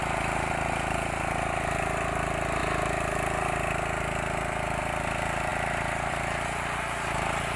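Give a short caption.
Small petrol engine of a rail profile grinder running steadily while its grinding wheel grinds down a fresh thermite weld on the rail, a constant engine drone with the rasp of stone on steel over it.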